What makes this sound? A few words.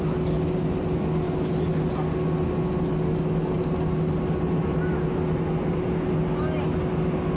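airliner cabin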